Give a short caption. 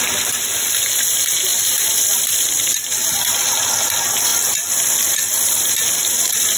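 Butter sizzling and bubbling in a stainless steel pan around a pan-seared Chilean sea bass fillet, with frequent sharp pops and spatters.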